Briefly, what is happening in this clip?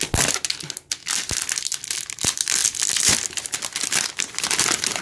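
Thin clear plastic bag crinkling and crackling in the hands as socks are handled and taken out of it.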